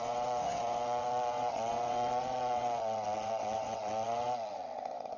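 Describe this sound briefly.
Two-stroke chainsaw sawing into a durian tree trunk, running at full revs with its pitch dipping and recovering as the chain loads in the cut.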